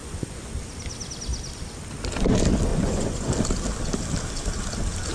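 A spinning rod and reel handled in a plastic kayak: a run of fast light clicks, then a sudden loud knock about two seconds in, followed by low rustling handling noise.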